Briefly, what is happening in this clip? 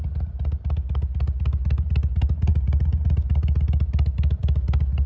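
Harley-Davidson XL1200C Sportster's 1200 cc V-twin running through aftermarket mufflers, given a series of short throttle blips that rise and fall in pitch.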